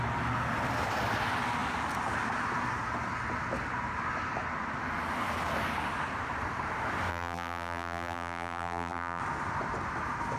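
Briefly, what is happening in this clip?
Road traffic passing close by.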